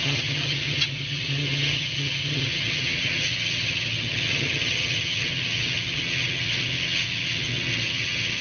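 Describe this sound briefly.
Motorboat engine running steadily at cruising speed, a constant drone, with the rushing hiss of the wake and wind over it.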